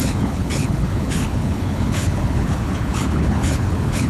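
Aerosol can of white matte primer sprayed in short squirts onto a plastic decoy: about seven brief, faint hisses, roughly one every half second.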